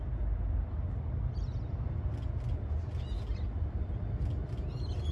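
Steady low outdoor rumble, with birds chirping briefly a few times over it.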